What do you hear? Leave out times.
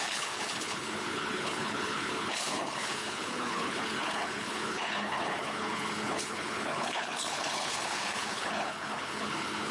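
Hydraulic excavator bucket tearing apart a fire-damaged wood-frame house: timbers, roofing and siding splintering, cracking and crashing down again and again, over the excavator's engine running.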